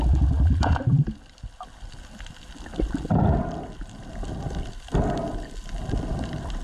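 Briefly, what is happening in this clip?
Muffled underwater sound through an action camera's housing.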